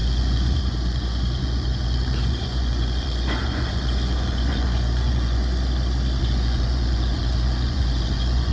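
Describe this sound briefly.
Truck-mounted borewell drilling rig running steadily: an even, deep engine drone with a strong low hum, and a few faint clicks now and then.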